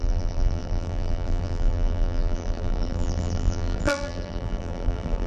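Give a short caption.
Class 66 diesel locomotive's two-stroke V12 engine running as it approaches with a rake of engineering wagons, a steady low rumble that grows slightly louder.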